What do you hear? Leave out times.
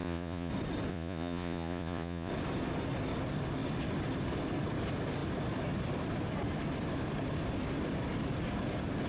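Railway carriage running along the track: a steady rumble of wheels on rail, heard from on board, with a few faint clicks.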